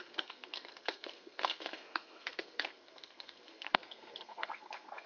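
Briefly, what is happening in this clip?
Plastic bags crinkling and rustling in irregular bursts as guinea pigs clamber over and rummage through bagged food, with a few sharp clicks.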